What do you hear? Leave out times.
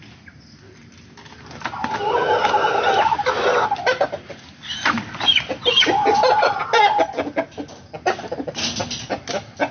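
Domestic chicken clucking and squawking as it is caught and lifted out of a bamboo cage.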